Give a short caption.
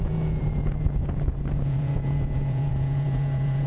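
Fishing boat's engine running steadily under way, a low drone over a rushing hiss.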